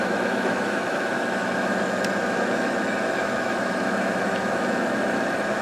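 Sunnen connecting-rod cap grinder running steadily, its motor and abrasive stone spinning free with no rod cap against the stone.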